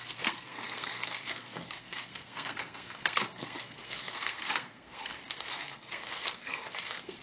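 Aluminium foil burger wrapper being crumpled and balled up by hand: a run of irregular crackles and crinkles.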